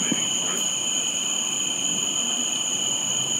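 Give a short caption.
Crickets trilling steadily in a high-pitched chorus.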